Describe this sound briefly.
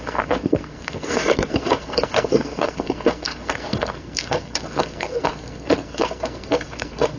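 A person biting, chewing and crunching food close to the microphone.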